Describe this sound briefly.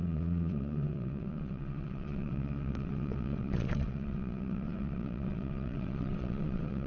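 A 4x4's engine running steadily as the vehicle drives, heard from on board, its hum shifting in pitch a few times.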